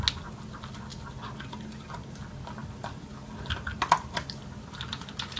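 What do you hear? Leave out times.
A smooth miniature dachshund eating from a plastic slow-feeder bowl: faint, irregular clicks and crunches of chewing and of food and teeth knocking against the plastic, coming in clusters.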